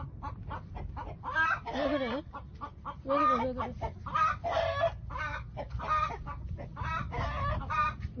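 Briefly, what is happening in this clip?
Chickens clucking and calling over and over, several birds at once, with a rooster crowing among them.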